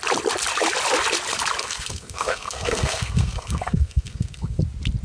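Water splashing and sloshing as a hooked fish thrashes at the surface and is lifted out on the line, with a crackly splashing patch for the first two seconds, then irregular low thumps.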